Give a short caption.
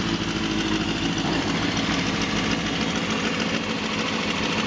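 2003 Kawasaki ZX-6R's inline-four engine idling steadily.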